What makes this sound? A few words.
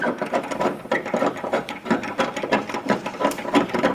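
rivet nut tool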